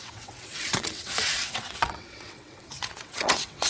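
A hardback picture book being opened on a table and its pages turned: soft paper rustling and sliding, with a few light clicks and knocks.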